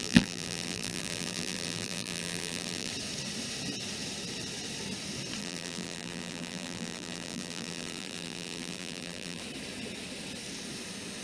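Steady rushing of a small waterfall pouring over a rock slab close to the microphone, with one sharp knock about half a second in.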